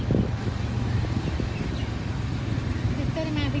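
Motor scooter engine running steadily with road and wind noise, as heard while riding along at low speed, with a brief knock about a third of a second in. A voice starts near the end.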